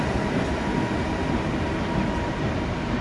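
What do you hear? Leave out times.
Electric multiple unit running past close by.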